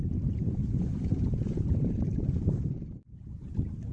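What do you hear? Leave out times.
Wind buffeting the microphone.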